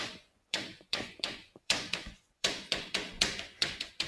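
Chalk writing on a chalkboard: a run of faint, irregular short taps and scrapes, several a second.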